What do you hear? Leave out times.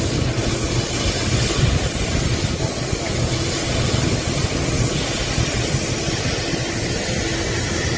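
Steady machinery hum, an engine running, under a constant hiss.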